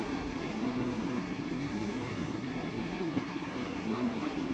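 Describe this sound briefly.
Loco-hauled alex passenger train rolling slowly past a station platform, its wheels running over the rails with some clickety-clack.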